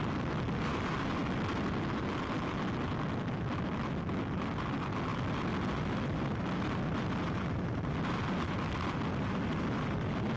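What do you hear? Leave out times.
Loud, steady wind noise rumbling and buffeting on the microphone.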